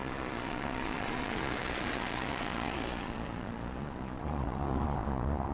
Berlin: Vermessungspunkt Friedelstraße / Maybachufer - Klangvermessung Kreuzkölln ::: 04.01.2012 ::: 01:46
Berlin, Germany, 4 January, 01:46